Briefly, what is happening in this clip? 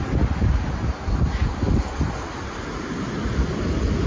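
Wind buffeting the microphone in gusts, a low rumble that swells and fades.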